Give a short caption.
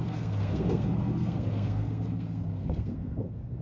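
Off-road race car engines laboring up a rocky trail.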